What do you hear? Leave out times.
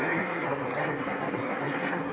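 Boeing 747-400 freighter's four jet engines at takeoff thrust as it climbs out overhead.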